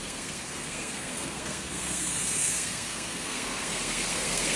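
Steady road traffic noise, with a brief hiss about two seconds in, growing louder near the end.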